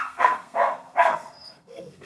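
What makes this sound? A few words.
dog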